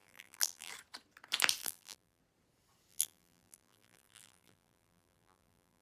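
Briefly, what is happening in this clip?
Clear slime packed with soft cubes being squeezed, twisted and pressed by hand, making crunchy, crackling pops in short clusters with quiet gaps between.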